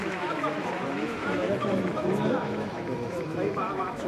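Several people's voices talking and calling out at once, overlapping so that no single speaker stands out.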